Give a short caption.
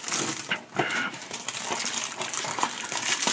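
Clear plastic shrink-wrap being torn and peeled off a DVD case by hand, crinkling and crackling irregularly.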